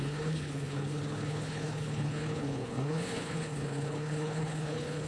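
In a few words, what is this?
motorcycle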